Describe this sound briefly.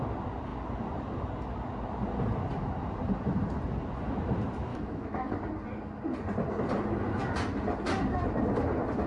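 Local train on the Oito Line running steadily, heard from inside the carriage: a continuous rumble with the clack of the wheels over rail joints coming through irregularly.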